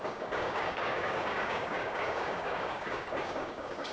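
Small audience applauding, a dense patter of handclaps that starts suddenly and goes on steadily.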